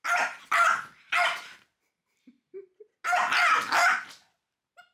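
French bulldog barking: three quick barks in the first two seconds, then after a short pause a longer run of barking.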